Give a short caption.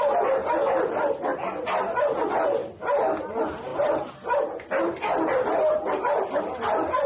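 Pit bull barking over and over without a break, bark after bark.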